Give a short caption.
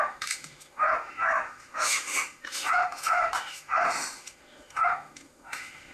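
A dog barking off camera: about eleven short barks, in twos and threes with pauses between.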